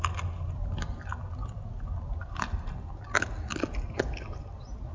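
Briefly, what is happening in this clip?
A dog chewing and crunching dried duck bones, with irregular sharp cracks scattered over a low steady rumble.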